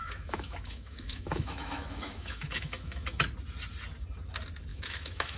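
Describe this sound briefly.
Coconut husk being torn off on a pointed iron husking spike: irregular fibrous tearing and crackling over a low steady rumble.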